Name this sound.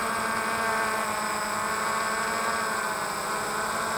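drone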